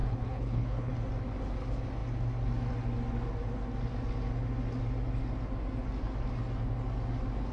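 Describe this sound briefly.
Steady low drone of a ship's engine.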